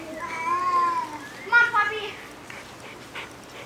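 A young child's voice: two short high-pitched calls in the first half, then a quieter stretch.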